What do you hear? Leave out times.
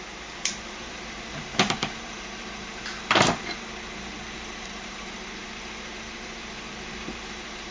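Double-sided adhesive tape being peeled and pressed onto a smartphone battery with tweezers.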